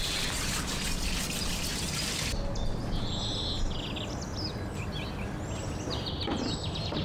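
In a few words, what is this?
garden hose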